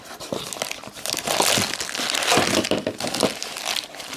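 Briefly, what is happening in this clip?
Clear plastic bags crinkling and a cardboard box being opened, as carabiners packed in the bags are handled and pulled out.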